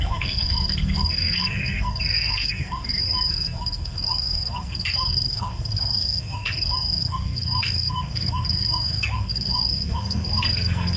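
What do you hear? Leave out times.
Insects chirping in a steady rhythm.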